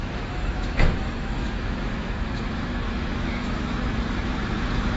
wugu, New Taipei City - Traffic noise
in front of the store, The sound of the store automatic doors, The sound of cars coming and going, Binaural recordings